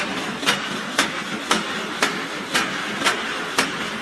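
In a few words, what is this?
forging hammer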